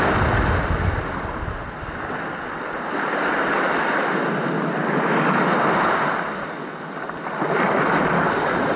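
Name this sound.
ocean waves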